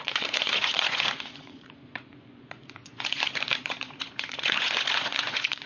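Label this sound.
plastic wrapper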